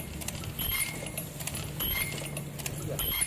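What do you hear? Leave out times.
Automatic face mask earloop welding machine running.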